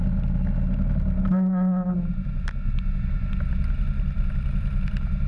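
Quad bike engine running at low speed over rough ground, a fast, dense rumble. About one and a half seconds in, the rumble drops away for under a second while a short, steady held tone sounds. Scattered sharp ticks come through.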